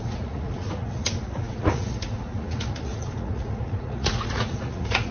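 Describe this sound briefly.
A few light clicks and taps as a wooden stick prods and turns sausages on the hot plate of an electric contact grill, over a steady low hum.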